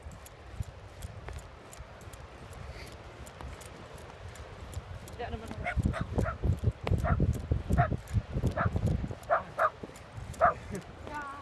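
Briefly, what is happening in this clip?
Wind rumbling on the microphone while a person runs across soft sand.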